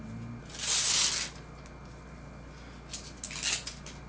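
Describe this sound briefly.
Handling noises from working with tent fabric and a Velcro strip.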